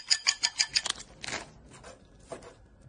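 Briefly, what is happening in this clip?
Sharp cracks and knocks from preparing a crab on a cutting board.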